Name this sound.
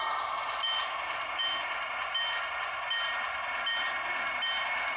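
model locomotive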